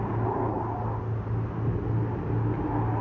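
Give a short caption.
Aircraft engine noise from a Eurofighter Typhoon jet and a Spitfire flying together overhead: a steady, continuous drone.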